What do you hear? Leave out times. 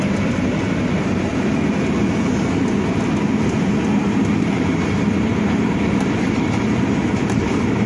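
Inside an Ursus CS12E battery-electric city bus while it drives: a steady low rumble of running gear and tyres on the road.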